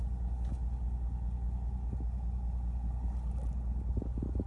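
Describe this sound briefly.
Fishing boat's engine running steadily, a deep continuous rumble.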